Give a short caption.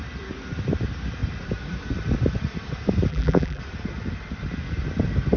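Vehicle driving slowly over a rough grass field track: a steady low engine rumble with irregular knocks and rattles from the bumpy ground.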